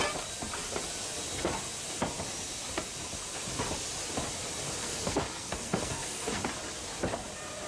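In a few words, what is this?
steam train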